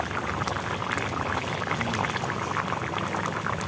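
Duck meat curry bubbling at a full boil in a large iron kadai over a wood fire, a steady stream of small pops and blips. The meat is nearly cooked through.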